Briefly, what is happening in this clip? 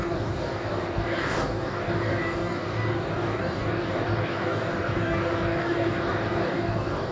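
Heavy rotator wrecker's diesel engine running with a steady hydraulic whine as its boom winches lift the loaded trailer on cables.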